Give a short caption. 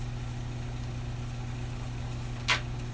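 A steady low hum, with a few brief faint taps scattered through it.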